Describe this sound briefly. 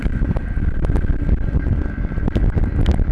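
Onboard sound of a racing minibike's engine running hard under throttle, with heavy wind buffeting on the camera microphone.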